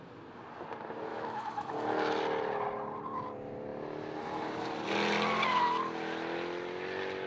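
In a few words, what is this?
car engine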